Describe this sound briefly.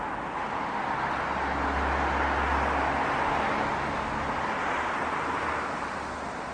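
City street traffic: cars passing one after another, their tyre and engine noise swelling and fading several times.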